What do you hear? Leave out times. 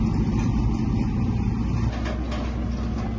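Diesel engines of heavy earthmoving machinery running with a continuous low drone.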